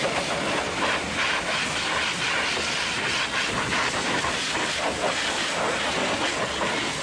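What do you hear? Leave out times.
Hot-water pressure washer lance spraying a steady jet of water against a semi truck's cab and front steps, the spray spattering off the panels.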